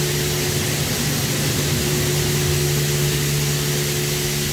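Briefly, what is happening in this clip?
WashTec SoftCare2 Pro rollover car-wash gantry running: a steady, loud machine hum with water spray hissing over the car.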